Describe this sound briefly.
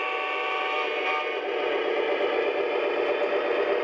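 Three-rail O scale model trains running, a steady rolling clatter.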